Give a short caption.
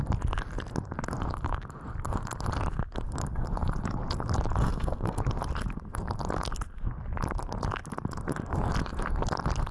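Close-up binaural ASMR ear-cleaning sounds: dense scratching and rubbing right at the ear, crackly and low.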